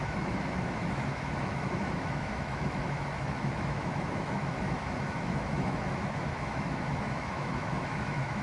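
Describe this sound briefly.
PKP Intercity TLK passenger train running at speed, heard at the rear of its last coach: a steady rumble and hiss of wheels rolling on the rails, with a faint steady whine above it.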